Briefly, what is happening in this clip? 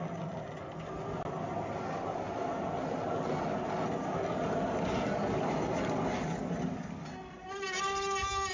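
Wood-Mizer LT15 portable sawmill running, its engine and band blade sawing through a log: a steady mechanical noise that builds, peaks and eases.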